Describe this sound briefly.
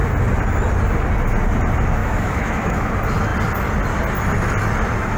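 Escalator running.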